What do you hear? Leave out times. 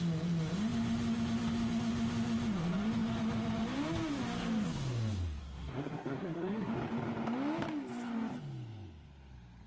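Twin-turbo Toyota MR2 drag car's engine held at a steady high rev on the launch limiter, with repeated quick revs up and down in between.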